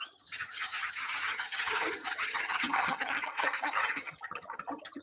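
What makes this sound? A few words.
sizzling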